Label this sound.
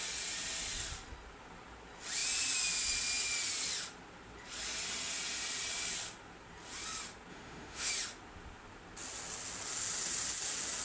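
electric motor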